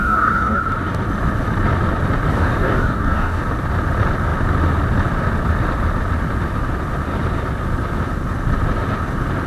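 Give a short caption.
Suzuki DR650's single-cylinder engine running steadily on the move along a gravel road, with road and wind noise.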